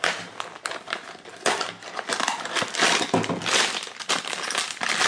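Foil blind bag crinkling and crackling as hands handle it and tear it open. A small cardboard box is handled near the start.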